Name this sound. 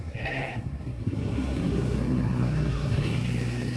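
bleating animal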